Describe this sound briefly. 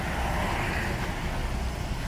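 Steady low rumble of idling vehicles with faint, distant voices.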